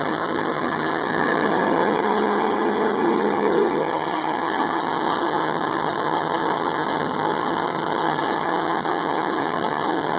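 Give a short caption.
Bethlehem Barracuda lampworking torch burning with a steady rushing hiss while borosilicate glass is heated in the flame.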